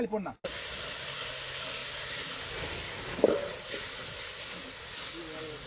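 Chopped onions and tomatoes sizzling as they fry in an iron kadai. It is a steady hiss that starts abruptly about half a second in, with a single sharp knock near the middle.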